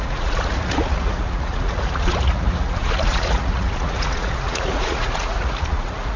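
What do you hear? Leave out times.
Small lake waves lapping and splashing at the shore in an irregular run of soft splashes, over a low rumble.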